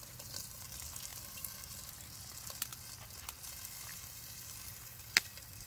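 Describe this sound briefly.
Chicken frying in a cast iron pan over a campfire: a steady sizzle with scattered pops and crackles, and a few sharp knocks.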